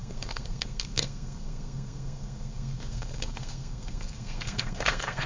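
Steady low electrical hum in a small room, with a few faint clicks and rustles of a hardcover picture book being handled, about a second in and again near the end.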